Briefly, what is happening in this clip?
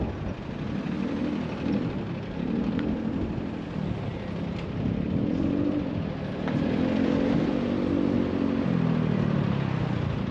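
Road traffic: motor vehicle engines running close by, their pitch rising and falling as vehicles speed up and slow down.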